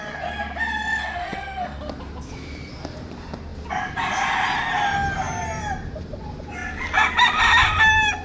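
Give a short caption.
Gamecock roosters crowing one after another.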